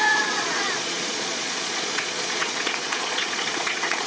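Steady rush of an artificial waterfall cascading over a stone wall, with a held high pitched note fading out about half a second in and a few faint taps later on.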